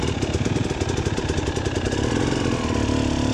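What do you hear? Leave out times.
KTM 300 XC two-stroke dirt bike engine running as the bike is ridden along a trail, its revs rising and falling with the throttle.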